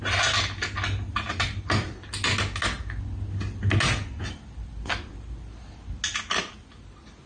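Irregular light clicks and knocks of a wooden plinth and its steel bolts being fitted against a metal sofa-bed frame, the loudest knock about four seconds in.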